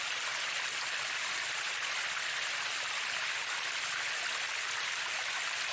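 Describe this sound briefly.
Shallow water running steadily along a narrow stone-walled irrigation channel, an even rushing hiss.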